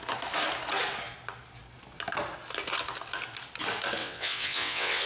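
Power bank retail packaging being opened by hand: cardboard box torn open, then a clear plastic blister tray handled and pulled, with many sharp crackles and clicks in the second half.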